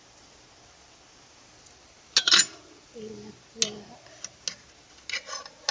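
A fork clicking and clinking against a plate several times, the loudest cluster about two seconds in, with two short voice sounds in between. Otherwise faint.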